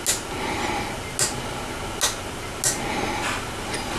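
Four sharp, separate clicks, unevenly spaced, from a Mitutoyo 75–100 mm outside micrometer being closed on a steel bearing race; near silence between them.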